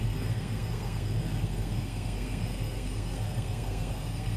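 Double-head 130 W CO2 laser cutting machine running as it cuts PVC tarpaulin: a steady machine hum with a low fluttering drone and faint steady high whines.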